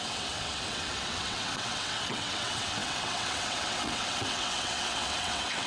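Steady car-wash machinery noise: a constant hiss over a low hum, with a couple of short sharp clicks.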